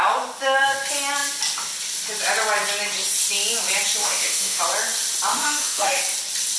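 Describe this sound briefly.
Mushrooms sizzling in hot oil in a frying pan as they are stirred with a wooden spoon.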